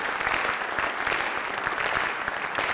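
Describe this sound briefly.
Concert-hall audience applauding steadily.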